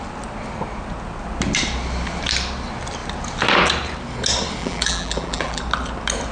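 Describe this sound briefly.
Scattered small clicks, taps and rustles of hands working small objects and a small metal tool at a tabletop.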